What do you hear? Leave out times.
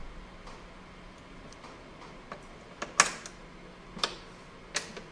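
Quarter-inch socket and extension clinking on the strut top mount nuts and studs as they are hand-tightened.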